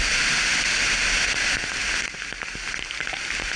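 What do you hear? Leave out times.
Underground waterfall: water pouring down a cave's rock face in a steady, loud rush close to the microphone.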